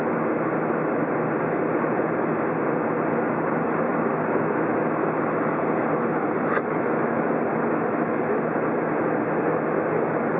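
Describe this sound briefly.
Steady cabin noise inside an Airbus A320 climbing after takeoff, heard from a window seat over the wing: jet engines and air rushing past the fuselage.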